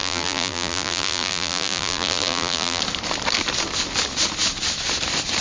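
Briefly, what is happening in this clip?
Plastic bags of dry Vabik bream groundbait crinkling and rustling as they are handled and emptied, and the dry groundbait rustling as it is poured and mixed by hand, with a couple of brief pauses.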